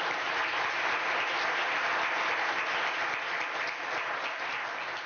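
Conference audience applauding, steady, then fading away near the end.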